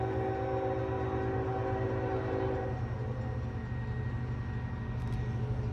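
Union Pacific locomotive air horn sounding one long blast on an approaching train, a steady chord of several notes that cuts off about three seconds in, over a low steady rumble.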